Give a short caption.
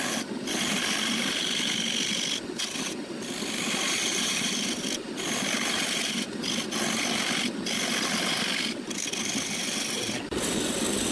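Turning tool cutting into wood spinning on a lathe.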